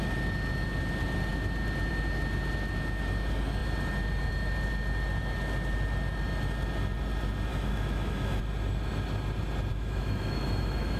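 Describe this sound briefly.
Cabin noise of an Agusta A109S Grand twin-turbine helicopter in flight. A loud, steady low drone from the rotor and engines, with thin steady turbine whines on top.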